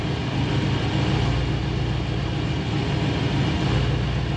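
Silverado pickup's freshly cammed engine, fitted with an LT4 supercharger, idling steadily with no valve-train noise.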